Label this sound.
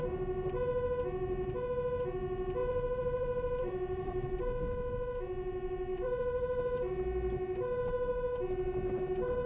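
siren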